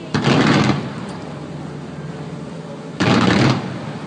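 Firework comet volleys: two short rapid salvos of shots, each lasting about half a second, about three seconds apart.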